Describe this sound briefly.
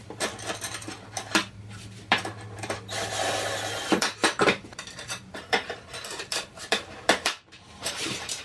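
Parts being handled during unpacking: plastic wrapping crinkling, foam packing rubbing, and aluminium extrusion frame pieces and small metal hardware clinking and knocking on a workbench in many short, irregular hits.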